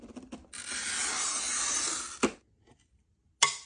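A glass cutter scoring a sheet of stained glass along a ruler: a steady, gritty scratch lasting about a second and a half that ends in a sharp click, followed by another sharp click about a second later.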